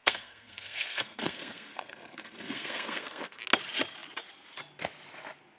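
Snowboard riding a metal stair handrail: several sharp clacks and knocks, with a scraping slide of the board along the rail between them.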